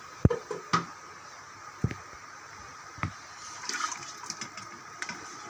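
A spoon knocks several times against a pressure cooker and stirs boiled mutton pieces in their broth, with liquid sloshing and splashing about four seconds in.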